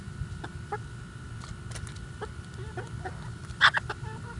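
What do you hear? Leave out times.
Hens clucking softly.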